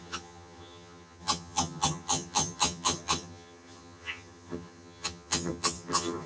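Ratchet wrench clicking as it works a bolt on a sewing machine's cast frame: two runs of sharp, evenly spaced clicks, about four a second, with a pause between them.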